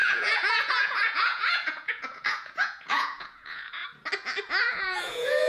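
Two young girls laughing hard together in rapid bursts, easing off briefly about three and a half seconds in and then picking up again.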